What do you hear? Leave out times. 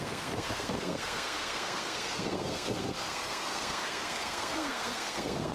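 Ocean surf breaking and washing up the shore, steady and loud, with wind buffeting the microphone.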